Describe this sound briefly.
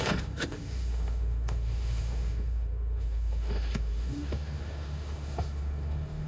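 2011 Chevrolet Traverse's 3.6-litre V6 heard from inside the cabin as the SUV pulls away and accelerates, its low hum stepping down in pitch several times as the automatic transmission upshifts normally. The motor runs without knocks or ticks. A few brief thumps come through.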